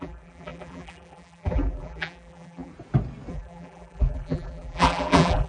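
Footsteps thudding on wooden stairs, about one heavy step a second, with a louder rustling noise near the end.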